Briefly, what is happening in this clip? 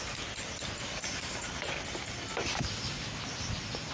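Flour being sifted through a sieve shaken over a stainless-steel mixing bowl.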